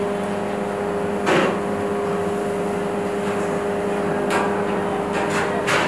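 A steady machine hum with several fixed pitches, broken by a few short, sharp clatters: one loud clatter about one and a half seconds in, and a cluster of them near the end.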